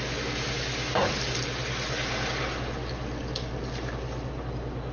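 Broth poured from a glass measuring jug into a hot steel pot of fried vegetables and bulgur: a steady splashing pour over the sizzle of the pan, with a single knock about a second in. The high hiss thins out near the end as the pour eases.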